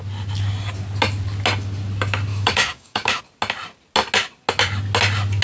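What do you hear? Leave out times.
A plastic spoon tapping and scraping against a compartment plate as rice is scooped up, giving a string of irregular sharp clicks. A low steady hum comes and goes under them.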